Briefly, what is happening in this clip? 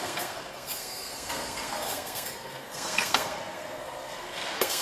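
Car assembly-line machinery noise.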